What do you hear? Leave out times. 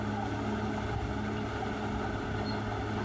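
Diesel engine of a Caterpillar D6R XL crawler bulldozer running steadily under load as it pushes a blade-load of earth down a slope, growing slowly louder as the machine comes closer.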